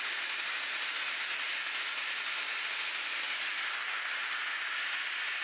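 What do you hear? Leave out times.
Steam jetting under pressure from a valve at the top of a wood-fired vertical steam boiler: a loud, steady hiss.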